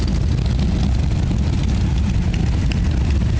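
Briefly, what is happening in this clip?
A procession of motorcycles, many of them V-twin cruisers and touring bikes, riding past at low speed: a loud, continuous low rumble of many engines together.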